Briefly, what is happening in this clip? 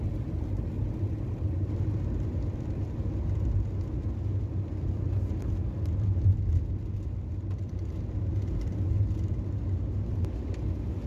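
A car driving on a wet road, heard from inside the cabin: a steady low rumble of engine and tyres.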